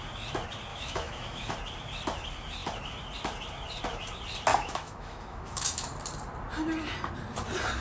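Jump rope slapping a concrete floor in a steady rhythm, a little under twice a second. It stops about four and a half seconds in on the loudest slap, and scattered knocks and shuffling follow.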